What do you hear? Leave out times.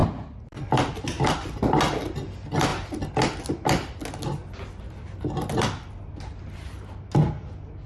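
A steel bar striking and breaking out rotten wooden deck timbers on an old barge.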